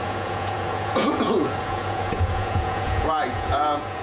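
Steady hum and hiss with a constant tone from a hob on very high heat and the saucepan of palm oil being bleached on it. Two short voice-like sounds come about a second in and near the end.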